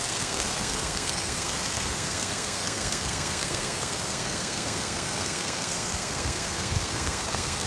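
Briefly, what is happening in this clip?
Steady hiss of falling rain, with a few sharp ticks of single drops landing close by.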